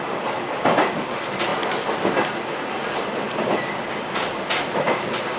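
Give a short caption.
Diesel railcar running along jointed track, heard inside the cabin: a steady rolling rumble.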